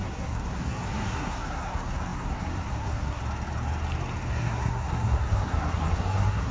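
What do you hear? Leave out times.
Road traffic passing on a busy multi-lane road.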